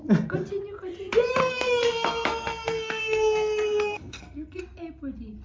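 Quick, even hand clapping, about four or five claps a second, under a long, high, held voiced cheer that lasts nearly three seconds and sinks slightly in pitch, with children's chatter before and after.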